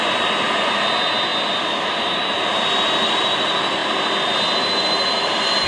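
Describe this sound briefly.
Lockheed C-5 Galaxy's four turbofan jet engines running with a steady rush and a high whine.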